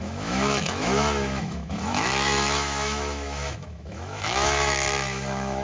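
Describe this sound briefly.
Mud bog racing truck's engine revving in repeated rising-and-falling blips.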